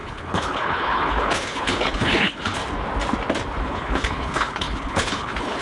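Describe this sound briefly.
Irregular knocks and clatters as a chainsaw is handled over a table.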